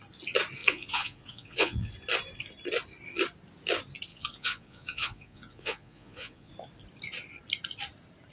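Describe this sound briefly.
Close-up mouth sounds of someone chewing a mouthful of rice and curry.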